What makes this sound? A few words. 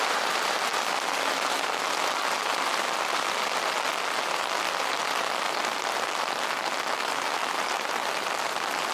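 rain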